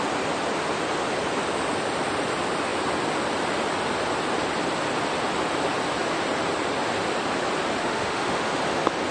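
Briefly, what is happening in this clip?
Steady outdoor rushing noise.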